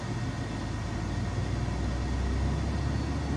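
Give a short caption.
Engine and road rumble heard from inside a moving bus, a deep drone that swells and eases as it drives, with a faint steady high whine and a few sharp knocks or rattles.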